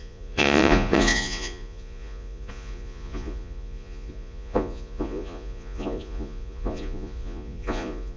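Wooden spatula stirring and scraping in a frying pan of wet tomato-and-egg gravy, with a loud clatter about half a second in and then scattered knocks against the pan. A faint steady hum runs underneath.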